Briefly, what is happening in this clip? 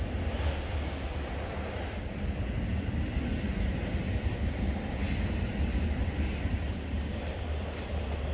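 Passing train rumbling steadily.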